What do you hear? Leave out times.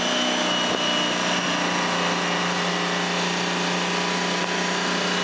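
6V53 Detroit Diesel, a two-stroke V6 diesel, heard from inside the truck's cab, running steadily under load at road speed.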